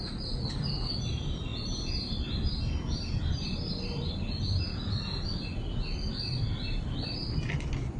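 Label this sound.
bird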